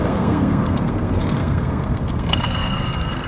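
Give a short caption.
Improvised sound-art playing inside the resonant geodesic dome of a radar station.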